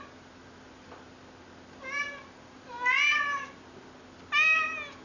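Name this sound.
cat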